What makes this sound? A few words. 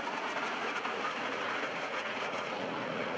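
jet engine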